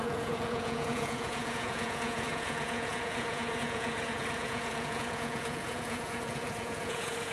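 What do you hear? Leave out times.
Massey Ferguson 240 tractor's diesel engine running steadily while driving a water pump, with water gushing out of the discharge pipe and splashing into the flooded field.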